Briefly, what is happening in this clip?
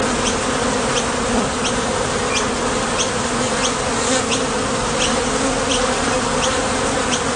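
Honeybees buzzing at the entrance of a top bar hive as foragers leave and land: a steady, dense hum with a pitched drone, overlaid by frequent short ticks.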